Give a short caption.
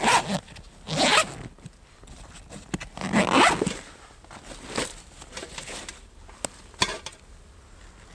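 Zippers on a Savotta Jääkäri XL rucksack being pulled open in a series of separate rasping strokes, with fabric and gear rustling as items are taken out of the pack.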